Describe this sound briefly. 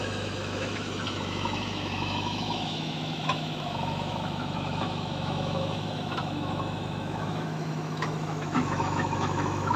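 JCB 3DX backhoe loader's diesel engine running steadily, its pitch stepping up and down under changing load as the machine drives through soil and digs with its backhoe bucket.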